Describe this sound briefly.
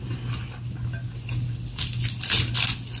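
Dungeness crab shells being cracked and picked apart by hand.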